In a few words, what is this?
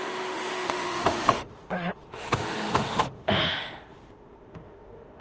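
power drill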